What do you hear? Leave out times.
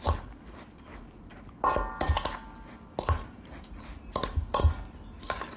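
Metal spoon stirring a dry ground seasoning blend in a stainless steel bowl: irregular scrapes, knocks and clinks against the bowl.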